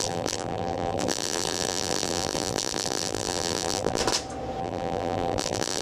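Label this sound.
MIG welder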